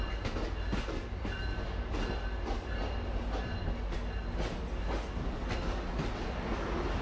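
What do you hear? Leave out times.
A passenger train running on the rails. It is a heavy rumble with repeated clicks and knocks from the wheels and track, and a high steady ringing tone through much of the first two-thirds.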